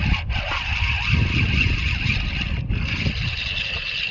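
Spinning reel being cranked to bring in a small flounder, its gears giving a steady high whine that breaks off briefly twice. A low rumble sits underneath.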